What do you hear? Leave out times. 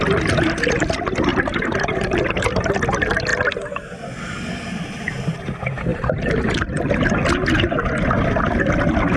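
Scuba diver's regulator breathing underwater: three long rushes of exhaled bubbles, separated by short quieter pauses while the diver breathes in.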